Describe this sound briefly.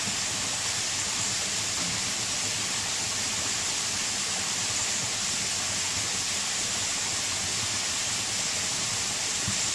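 Waterfall falling steadily, an even rush of water.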